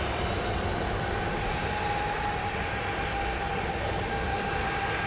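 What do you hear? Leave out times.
Jet airliner engines at taxi idle: a steady whine over a low rumble.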